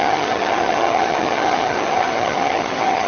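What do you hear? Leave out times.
Insects calling: a steady high trill and a chirp that pulses on and off at an even rate, over the rumble of a passing train that slowly fades away.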